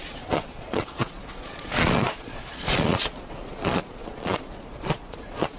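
Close-up crunching of shaved ice being bitten and chewed, crunches coming about two a second, loudest around two and three seconds in.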